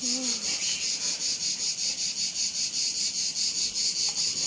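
Insects chirring in a steady, fast, even high-pitched pulse.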